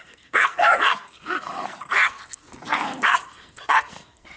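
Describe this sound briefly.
Several small terriers barking and growling in rough play, short sharp barks coming thick and fast one after another.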